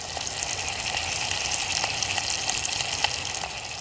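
Two eggs and chopped meat frying in a small camping pot on a gas stove: a steady, faint sizzle with scattered small crackles.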